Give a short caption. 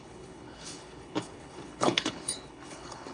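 Metal fuel line and its plastic fittings being handled and worked loose by gloved hands.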